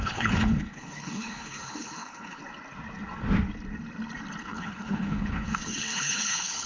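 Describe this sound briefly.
Scuba regulator breathing heard underwater through a GoPro housing.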